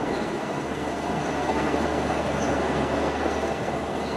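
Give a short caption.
Long Island Rail Road bi-level coaches rolling past at close range.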